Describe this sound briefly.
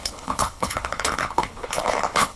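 Packaging being handled while a toy blaster is unboxed: plastic crinkling and tearing, with scattered clicks and knocks.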